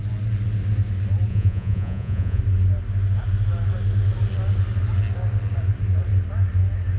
Silverstone Circuit, Towcester, UK - british motorcycle grand prix 2013 ...
moto3 fp3 2013...
30 August 2013